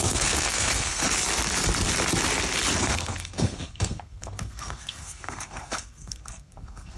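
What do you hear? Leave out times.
Packaging being torn open and handled: a bubble-lined plastic mailer and a cardboard box, with plastic crinkling and rustling.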